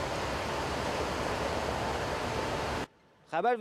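Steady rushing of muddy river water pouring over a low concrete weir, an even hiss that cuts off suddenly about three seconds in.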